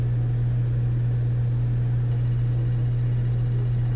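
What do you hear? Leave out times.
Steady low hum with an even hiss on the broadcast audio feed, with no commentary, after the call has been handed back to the studio.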